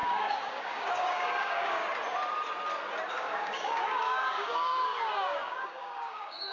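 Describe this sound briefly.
A basketball bouncing and being dribbled on a hardwood gym floor, under a steady mix of many voices and shouts from players and spectators.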